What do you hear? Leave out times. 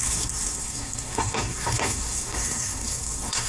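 Omelette frying in mustard oil in a non-stick pan, a steady sizzle. A flat spatula scrapes and knocks against the pan at irregular moments as the omelette is lifted and rolled.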